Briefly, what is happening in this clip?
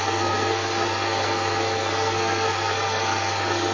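Electric motor and gearbox of a cold-forging scroll-bending machine running steadily with a low hum and a few steady whining tones, winding a twisted steel bar into a scroll. The sound drops out briefly several times.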